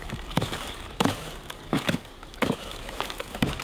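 Repeated chopping blows of a hand tool into a felled palm trunk, about six sharp strikes a little under a second apart.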